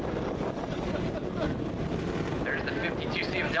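A pack of dwarf race cars' motorcycle engines running on the dirt track, a steady distant rumble mixed with wind on the microphone. A public-address announcer's voice starts near the end.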